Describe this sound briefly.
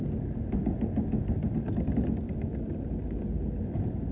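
Hard wheels of a rolling suitcase and a wheeled bag rumbling steadily over rough wet concrete pavement, with low vehicle rumble around them.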